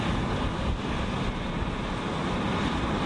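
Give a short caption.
Claas Lexion 6800 combine harvester cutting wheat with its Claas Vario 770 header: a dense, steady drone of engine, threshing drum and cutter bar.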